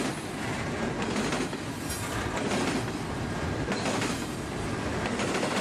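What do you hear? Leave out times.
A double-stack container train's loaded well cars rolling past.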